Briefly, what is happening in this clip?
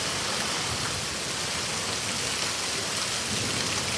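Thunderstorm: heavy rain falling steadily on pavement, with low rolls of thunder.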